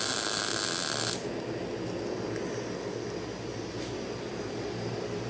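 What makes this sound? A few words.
MIG welder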